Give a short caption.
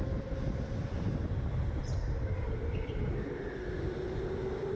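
Electric go-kart motor whining as the kart is driven hard, heard from the driver's helmet over a heavy low rumble.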